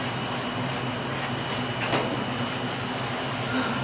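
A steady low mechanical hum over an even background rush, with a few faint clicks.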